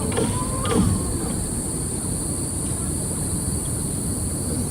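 Insects droning in the surrounding trees: a continuous high-pitched buzz that holds steady throughout.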